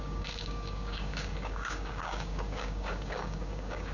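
Close-miked chewing of a mouthful of crunchy fried salted fish and rice: irregular crisp crunches and mouth clicks, with a few louder crunches about two and three seconds in.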